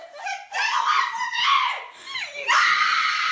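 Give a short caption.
A person screaming and laughing in high-pitched shrieks.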